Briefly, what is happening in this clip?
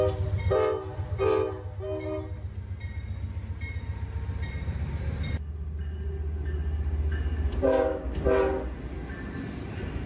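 Diesel locomotive chord horn sounding a salute of about five short blasts, several notes at once, over the steady low rumble of a passing train.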